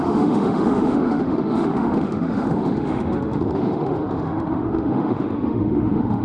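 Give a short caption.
Lockheed Martin F-35B Lightning fighter jet flying overhead.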